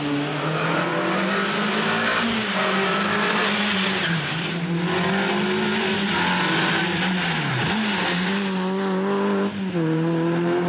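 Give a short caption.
Renault Clio's four-cylinder engine revving up and dropping back again and again as it is driven flat out through a slalom.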